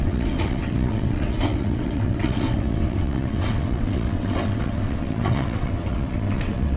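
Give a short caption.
Miele washing machine running a wash cycle: a steady motor hum with irregular clicks and knocks as the drum turns.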